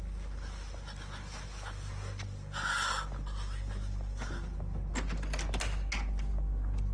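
A sharp, breathy exhale about three seconds in, then a run of quick footsteps and clicks as a door is opened, with a knock-like thump near the end, all over a low steady drone.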